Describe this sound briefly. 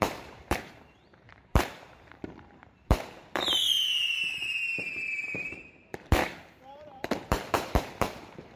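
World Class Fireworks "Pee-Ka-Boo" 25-shot, 200-gram firework cake firing.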